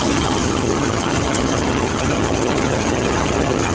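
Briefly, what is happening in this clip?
Tractor-driven Royal 2020 thresher running steadily under load, its drum and fan whirring over the tractor engine's steady low hum as crop passes through.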